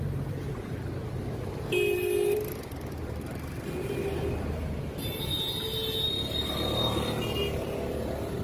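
Road traffic noise from a city street, heard from a moving bicycle. A vehicle horn sounds briefly about two seconds in, and another horn-like tone comes around five and a half seconds in.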